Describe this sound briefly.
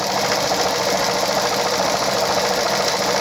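Straight-stitch sewing machine fitted with a zigzag attachment foot, running steadily at speed while sewing a zigzag seam through fabric.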